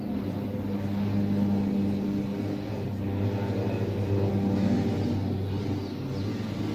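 Small DC hobby motor spinning a plastic propeller fan, running with a steady hum.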